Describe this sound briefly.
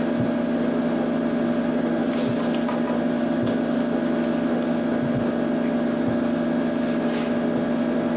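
Steady hum of a running room appliance, holding several fixed pitches, with a few faint taps of a paint pen dotting paint onto a rock.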